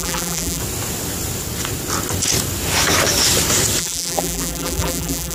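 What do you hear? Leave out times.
Paper pages of a book being turned by hand: faint soft ticks.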